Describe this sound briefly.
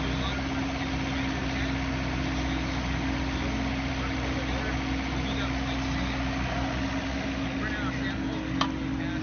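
Compact excavator's engine running at a steady speed with a constant hum while the arm and bucket dig.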